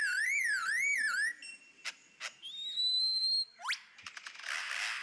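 Recording of a lyrebird mimicking man-made sounds, played through a phone's speaker into a microphone: a car-alarm warble sweeping up and down about twice a second, breaking off about one and a half seconds in, then sharp clicks, a held whistle, a quick upward sweep and a run of clicks. Near the end comes a harsh rasping buzz, the bird's imitation of a power drill.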